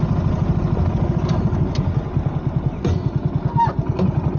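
Motorcycle engine running steadily at low speed, a fast even train of exhaust pulses, with a few sharp clicks and knocks over it.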